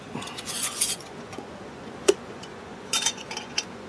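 Glass jar of pipe tobacco being opened, its screw lid twisted off and handled: scattered clicks, clinks and rustles, with one sharp click a little after two seconds in and a cluster of clicks near the end.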